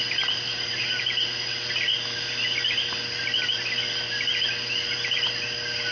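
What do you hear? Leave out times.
A dense night chorus of Puerto Rican coquí frogs, many overlapping short 'co-quí' calls repeating over and over.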